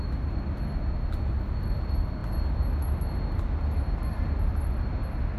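Japanese furin wind bells ringing, a high sustained ring that swells and fades with light taps of the clapper, over a steady low rumble.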